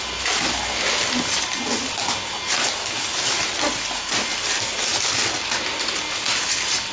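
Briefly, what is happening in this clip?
Young puppies scrabbling about on newspaper: an irregular patter of small claws and paws with crinkling and rustling paper, many short clicks close together.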